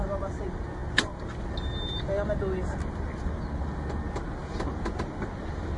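Truck's ignition key turned to on with a single sharp click about a second in, then a brief faint high beep, over a low steady rumble in the cab.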